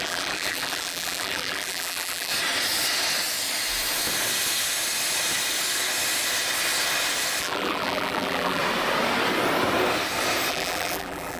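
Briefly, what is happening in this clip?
Oxy-fuel cutting torch running with a steady loud hiss as it burns through a rusted-in bolt on an exhaust Y-pipe flange.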